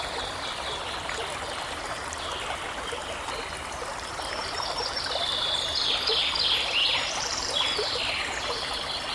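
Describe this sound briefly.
Babbling brook running steadily, with a songbird singing three long bouts of rapid high notes over it.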